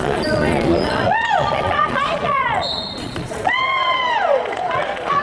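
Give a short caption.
Gymnasium sounds of a youth basketball game.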